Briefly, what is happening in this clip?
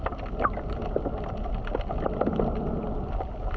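Sea water sloshing and gurgling right at the microphone, muffled, with many small clicks and knocks and surges of low rumble.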